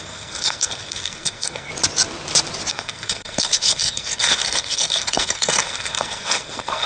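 Large knife blade digging and scraping in dry, stony soil to loosen the earth around a cassava root, with loose dirt scraped away by hand. It comes as an irregular run of sharp scrapes and ticks, loudest a little past halfway.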